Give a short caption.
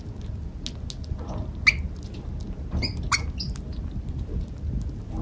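Gouldian finches pecking and husking seed from an open hand: faint scattered clicks.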